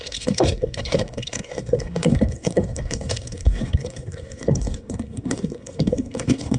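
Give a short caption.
Quick, irregular light clicks and rustles of hands handling a bundle of electric-skateboard hub-motor wires and small plastic connectors, pushing them through the truck mount.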